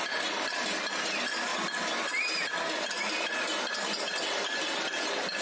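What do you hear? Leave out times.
Many neighbours on surrounding balconies banging steel plates and utensils and clapping, in salute to essential workers: a dense, continuous metallic clatter with a few steady ringing tones over it.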